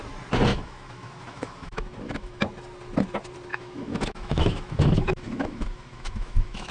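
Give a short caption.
Bandsaw running and cutting through a block of colored pencils set in epoxy resin: a steady hiss with a high whine.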